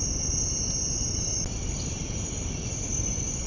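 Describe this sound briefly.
Night-time forest insect chorus: several steady, high-pitched trills layered over a low hiss.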